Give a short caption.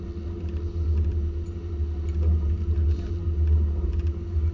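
Twin Yamaha 350 hp V8 four-stroke outboards running steadily with the boat under way, a constant whine riding over a heavy, fluctuating low rumble of wind on the microphone.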